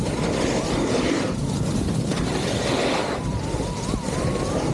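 Wind rushing over the microphone and skis scraping across packed snow during a downhill run, the hiss swelling and easing with each turn.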